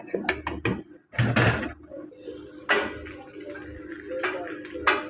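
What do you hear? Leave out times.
A spoon clinking against clay pots and ceramic cups at a tea stall, in sharp, irregular clicks.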